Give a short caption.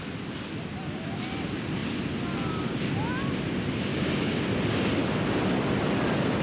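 Ocean surf breaking on a beach: a steady rushing wash that swells and eases, with wind buffeting the microphone.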